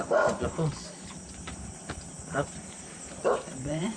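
Steady high-pitched chirring of crickets at night, continuous throughout. A short loud sound cuts in about half a second in, with brief bits of voices later on.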